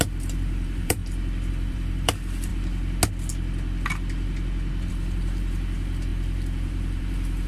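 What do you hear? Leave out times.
A steady low engine hum.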